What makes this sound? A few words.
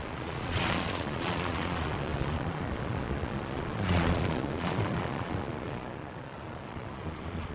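rushing noise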